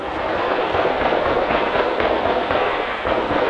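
Dense, continuous crackle of small-arms gunfire in a firefight, steady in loudness throughout.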